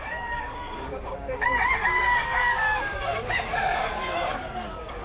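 Several roosters crowing one over another, with clucking between; the loudest, longest crow starts about one and a half seconds in.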